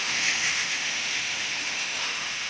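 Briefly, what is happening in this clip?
Model railway train running along the track: a steady whirr and rattle of its small electric motor and wheels on the rails.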